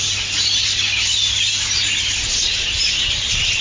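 Many budgerigars chattering and twittering at once in a breeding aviary, a dense, steady high-pitched chirping, over a low steady hum.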